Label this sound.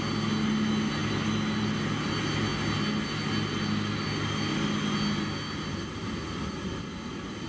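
jet engine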